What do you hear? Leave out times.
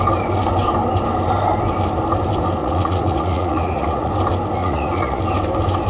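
Bicycle ride heard from a bike-mounted camera: a steady muffled rumble and rattle of tyres on the road, with a few faint short high squeaks now and then.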